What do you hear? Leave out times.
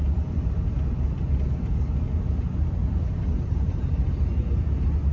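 Steady low rumble of road and engine noise heard inside a moving vehicle at highway speed.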